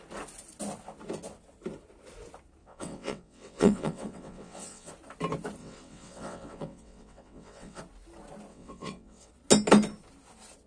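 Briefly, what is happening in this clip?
Irregular metallic clinks, taps and scrapes of gloved hands working pliers against metal pieces on a workbench.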